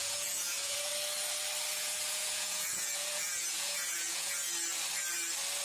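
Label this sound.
angle grinder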